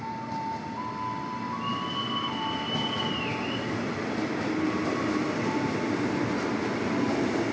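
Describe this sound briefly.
KRL Commuter Line electric multiple-unit train pulling into the platform and rolling past at close range, its wheels and running gear rumbling louder as it comes alongside.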